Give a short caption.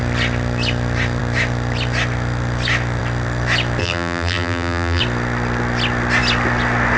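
Birds giving short chirps, repeated irregularly, over a steady low hum.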